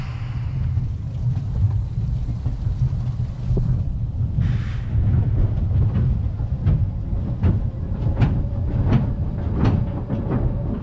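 Wooden roller coaster train rolling slowly into the station at the end of the ride, with a steady low rumble of its wheels on the track. There is a short hiss about four and a half seconds in, then a run of sharp clacks, about two a second.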